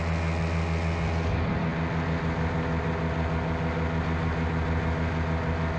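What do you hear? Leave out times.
Miniplane Top 80 single-cylinder two-stroke paramotor engine and propeller running steadily.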